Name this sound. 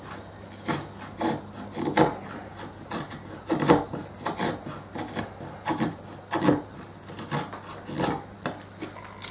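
knife on wood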